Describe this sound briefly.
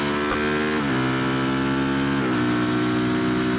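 A 2016 KTM Duke 390's single-cylinder engine through a de-catted exhaust, running hard on the road: its pitch climbs and drops back over and over as it is shifted up through the gears with a quickshifter and eased off for bends, with wind rushing over the microphone throughout.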